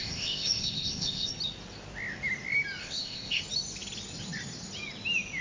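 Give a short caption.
Songbirds singing: a steady run of quick chirps and twittering trill phrases, several overlapping, over a faint outdoor background.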